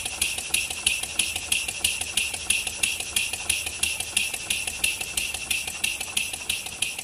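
PM Research model steam engine running on compressed air: a rapid, even exhaust beat of about five ticks a second over a steady hiss, fading out near the end.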